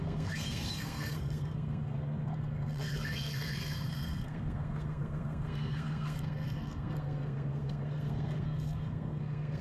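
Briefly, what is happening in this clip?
Outboard motor running steadily at trolling speed, a constant low hum, while a spinning reel is cranked to fight a hooked fish.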